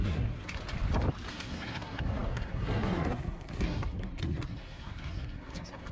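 Wind buffeting the boat-mounted camera's microphone over water rushing along a small catamaran's hull, with scattered knocks as the sailor moves across the boat during a tack.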